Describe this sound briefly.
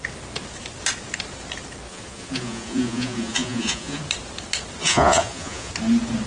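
Coins and cardboard 2x2 coin holders being handled by hand during repacking: scattered light clicks.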